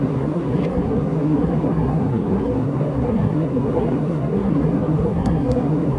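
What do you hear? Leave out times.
Airbus A320 cabin noise in flight on descent.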